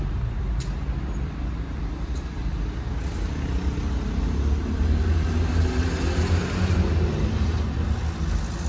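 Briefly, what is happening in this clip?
Tofaş Şahin engine with an SS Magnum exhaust idling steadily, heard from inside the cabin as a low, even hum.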